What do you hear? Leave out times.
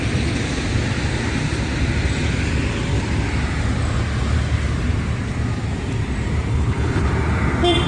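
Steady low rumble of road traffic.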